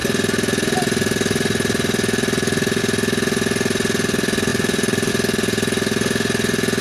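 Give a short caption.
A small engine running steadily at an even idle, a constant drone with no change in speed.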